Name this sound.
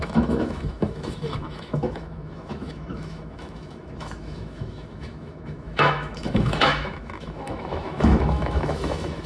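knocking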